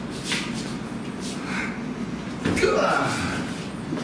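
Men's voices in a room, an indistinct exclamation or laugh about three seconds in, with brief rustles of clothing as arms move and hands meet.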